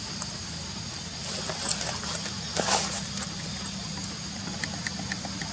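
A steady low engine hum, like a vehicle idling, with a brief rustle about two and a half seconds in.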